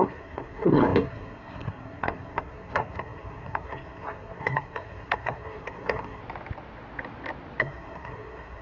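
Reassembly of a Ryobi miter saw's yellow plastic handle housing: two louder knocks of parts being handled near the start, then scattered small clicks and ticks as a hand screwdriver turns screws into the plastic.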